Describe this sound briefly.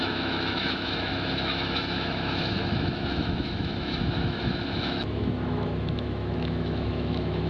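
A motor engine running steadily, with wind noise on the microphone.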